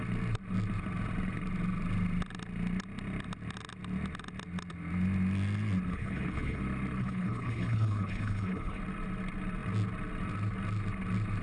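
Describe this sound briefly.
KTM trail bike's engine running under throttle on a dirt track, close to the microphone.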